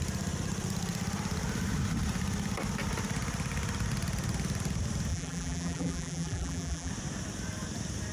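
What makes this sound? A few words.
go-kart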